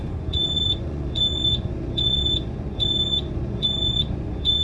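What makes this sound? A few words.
warning buzzer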